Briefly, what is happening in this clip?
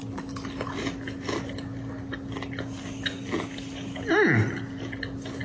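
Close-up biting and chewing of fried coconut shrimp, with small crunches of the breading.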